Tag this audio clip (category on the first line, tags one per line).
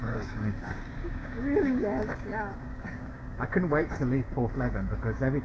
Soundscapes > Nature
data-to-sound
natural-soundscape
phenological-recording